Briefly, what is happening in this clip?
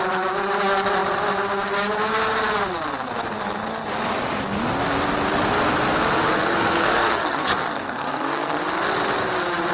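FPV quadcopter's motors and propellers buzzing, heard through its onboard camera. The whine keeps rising and falling in pitch with the throttle, with several sudden drops and quick climbs, over a rush of prop wash and wind.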